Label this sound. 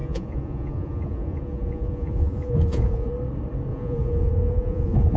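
car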